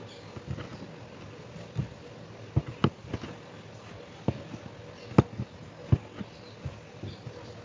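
Aari hook needle punching in and out of cloth stretched taut on an embroidery frame: irregular taps and clicks, the sharpest about five seconds in.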